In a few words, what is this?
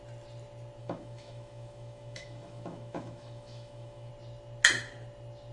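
can tab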